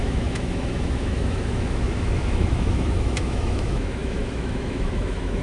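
Steady road and engine rumble inside the cabin of a moving car, with two faint clicks.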